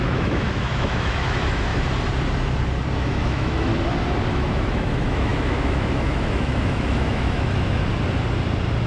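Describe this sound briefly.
Steady city road-traffic noise with a constant low rumble, with no single event standing out.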